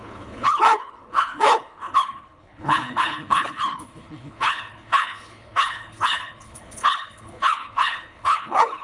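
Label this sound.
dog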